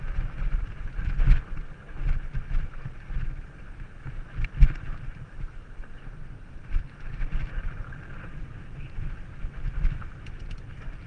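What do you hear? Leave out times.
Mountain bike coasting down a dirt and gravel trail.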